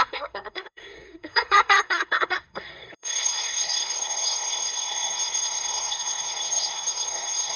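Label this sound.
alarm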